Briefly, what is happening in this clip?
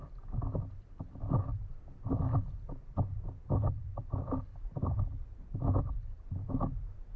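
Wind buffeting the microphone in rapid, irregular gusts over a steady low rumble, with water lapping and splashing against a stand-up paddleboard on slightly choppy water.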